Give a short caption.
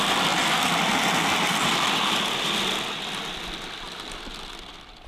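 Wheeled grass sled rolling down a grassy slope.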